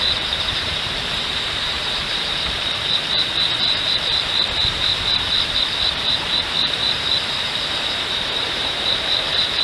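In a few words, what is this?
insect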